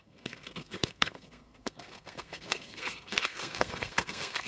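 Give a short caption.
A padded paper postal envelope being cut open with scissors and handled: irregular snips and clicks with crinkling and rustling of the paper.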